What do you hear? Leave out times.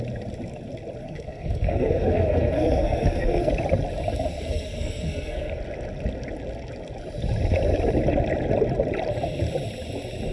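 Scuba divers breathing through their regulators, heard underwater.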